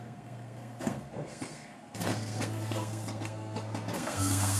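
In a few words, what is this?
bowl feeder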